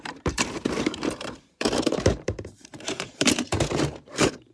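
Plastic Lego pieces clattering and clicking against each other and the plastic tub as hands rummage through them, in several clusters of rapid clicks with short pauses between.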